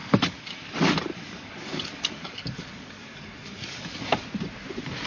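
Knocks and rustling of someone climbing into a pickup truck, then a loud thump near the end as the door shuts, after which the outdoor noise drops away.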